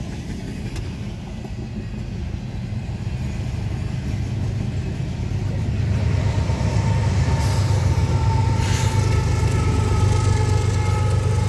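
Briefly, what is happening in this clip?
Freight train cars rolling past a grade crossing: a steady rumble of wheels on rail, heard from inside a car.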